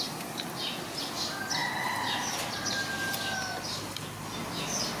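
A rooster crows once: one long call starting about one and a half seconds in and lasting about two seconds. Small birds chirp in short repeated notes throughout.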